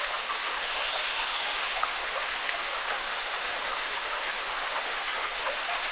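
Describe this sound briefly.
Steady sound of flowing water.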